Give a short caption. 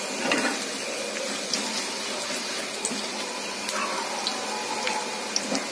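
Besan-and-onion fritters (badi for kadhi) frying in hot oil, a steady sizzle. A few light knocks of a spoon come at intervals as the fritters are turned.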